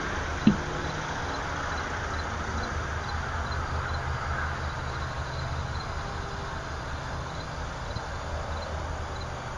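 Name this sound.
cricket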